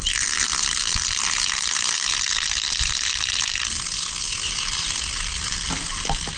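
Water jetting out of a brass hose-barb fitting at the base of a filled 5-gallon plastic bucket as a thumb comes off it, a steady hiss of spray. About four seconds in it drops off suddenly to a fainter hiss, and there is one sharp click near the end.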